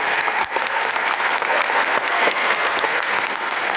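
Large audience clapping steadily: many hands at once, filling the hall.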